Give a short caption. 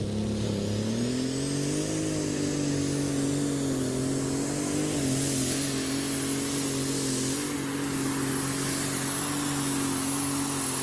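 Super Stock pulling tractor's turbocharged diesel engine under full load during a pull.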